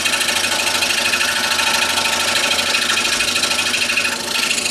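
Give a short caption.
Scroll saw running, its reciprocating blade cutting through a stack of basswood layers.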